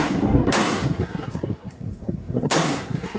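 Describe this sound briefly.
Colt AR-15 SP1 semi-automatic rifle firing single shots at an outdoor range: several shots.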